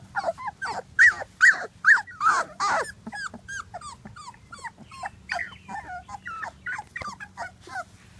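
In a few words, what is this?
puppy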